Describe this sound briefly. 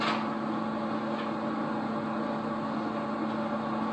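Steady electrical hum with hiss from an old videotape recording.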